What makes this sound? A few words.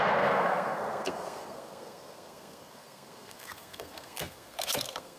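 shotgun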